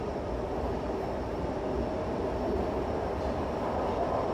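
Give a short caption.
Yokohama Blue Line 3000A subway car with Mitsubishi GTO-VVVF traction equipment running between stations, heard from inside the car as a steady mix of wheel and motor noise.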